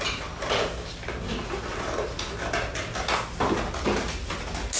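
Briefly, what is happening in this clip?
Scissors cutting through cardboard: a run of irregular snips and crunches.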